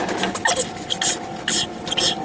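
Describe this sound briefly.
Mechanical work on a transmission jack raising a heavy-truck transmission.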